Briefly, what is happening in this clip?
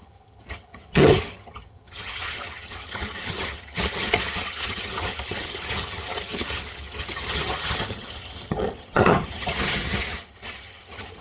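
Plastic bubble wrap and packing paper crinkling and rustling as they are pulled out of a cardboard box and peeled off a boxed item.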